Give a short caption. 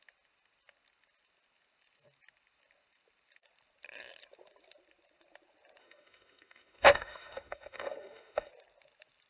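Muffled underwater sound of a breath-hold diver moving.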